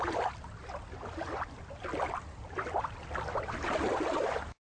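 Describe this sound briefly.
Light splashing and lapping of shallow water, with small irregular clicks and spatters.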